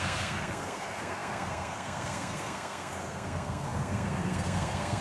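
Yanmar YH850 rice combine harvester running at work: a steady diesel engine drone with machinery noise, a little louder near the end.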